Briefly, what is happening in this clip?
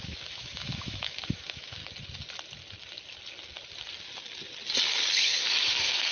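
Onion, garlic and masala paste sizzling as they fry in an aluminium pan over a wood fire, with swells of louder sizzling and scattered clicks.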